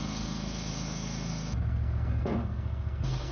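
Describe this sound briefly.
Wood-Mizer LT15 Wide band sawmill running steadily as its band blade saws lengthwise through a log, with two sharp knocks later on.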